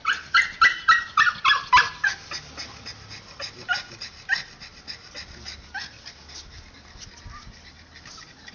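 A dog yipping: a quick run of about eight high yips in the first two seconds, then a few fainter short whimpers.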